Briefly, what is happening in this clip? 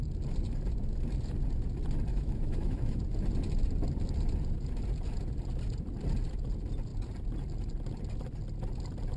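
Steady low rumble heard inside a vehicle driving on an unpaved gravel road: tyre and road noise with the engine running underneath.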